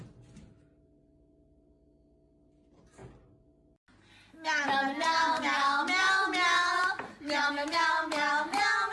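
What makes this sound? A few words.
cat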